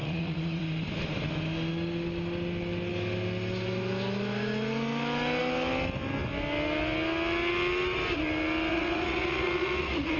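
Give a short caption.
Kawasaki Z1000's inline-four engine heard from the rider's seat at track speed, its pitch dropping as the bike slows for a corner early on.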